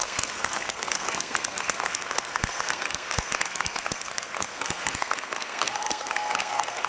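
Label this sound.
applause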